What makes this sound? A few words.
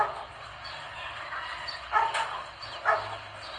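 dog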